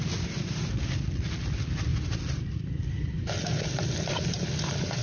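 Chopped tomatoes sizzling as they go into a pot of hot oil with garlic, shallots and chili, then a wooden stick stirring them, with light taps and scrapes against the pot from about three and a half seconds in.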